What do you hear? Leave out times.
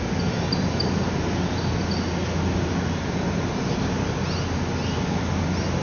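Series 383 electric train standing at the platform, giving off a steady low hum. Small birds chirp repeatedly over it in short rising calls.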